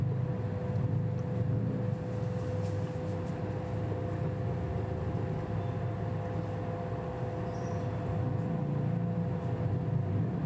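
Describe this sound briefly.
A steady, loud machine hum with one constant tone, unchanging throughout, and a few faint crunches of raw papaya being chewed.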